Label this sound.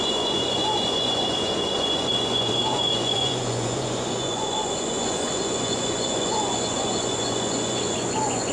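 insects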